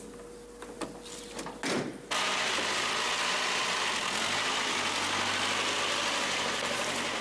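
A sharp knock about one and a half seconds in, then a tow truck's engine starts and runs steadily as the truck pulls away.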